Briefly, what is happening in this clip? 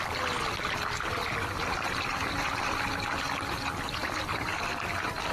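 Water trickling and crackling with many fine splashes from a dense mass of small fish crowded and flicking at the surface inside a net trap.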